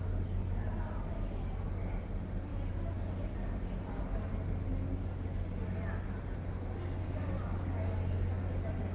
Hualien Station, Hualien City - soundwalk
Messages broadcast station, From the station platform, Via underground passage, Then out of the station, Binaural recordings, Zoom H4n+ Soundman OKM II
Hualian City, Hualien County, Taiwan, 18 January 2014